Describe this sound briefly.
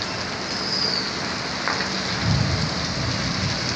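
Rain falling steadily on a street and wet pavement.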